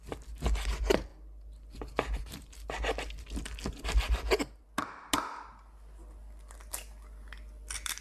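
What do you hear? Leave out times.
Chicken thigh pieces sizzling steadily on a hot cast-iron grill pan.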